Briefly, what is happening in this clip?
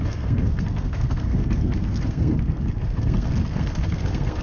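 Full-suspension mountain bike rattling and clattering over rough rock on a fast descent, with many small knocks from the tyres and frame, under heavy wind rumble on the camera microphone.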